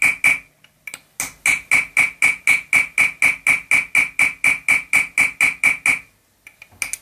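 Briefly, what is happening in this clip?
Chasing hammer tapping a steel chasing tool into 0.6 mm copper sheet set in pitch.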